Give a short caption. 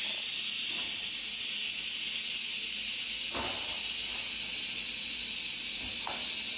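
Steady hissing workshop background noise with a faint low hum.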